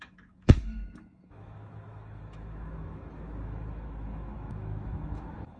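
Upright stainless steak broiler being switched on: a light click, then a loud sharp snap as it lights. A steady rushing noise with a low hum follows for about four seconds and stops abruptly near the end.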